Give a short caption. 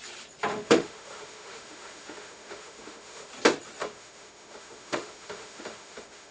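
Dishes being hand-washed in a stainless steel sink: a sponge scrubbing, and plates and pans knocking and clinking against each other and the sink, with a few sharp knocks spread through.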